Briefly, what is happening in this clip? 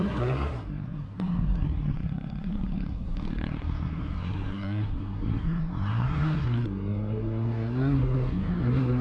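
Honda CRF110 pit bike's small single-cylinder four-stroke engine being ridden hard, its note climbing and falling again and again as the throttle is opened and shut through jumps and corners.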